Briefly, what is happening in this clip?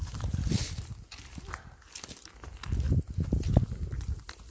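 Footsteps crunching on a frosty gravel and stony hiking path, an irregular stream of steps.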